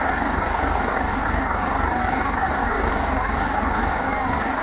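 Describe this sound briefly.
Tractor engine idling steadily, with an even low throb.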